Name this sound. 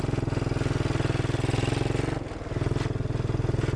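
ATV engine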